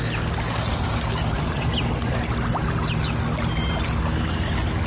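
Steady water noise at the lake's edge over a low hum, with a small splash about one and a half seconds in as a released small largemouth bass swims off. A few short high chirps come and go.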